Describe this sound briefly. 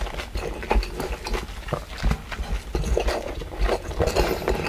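Close-miked chewing of a mouthful with the lips closed.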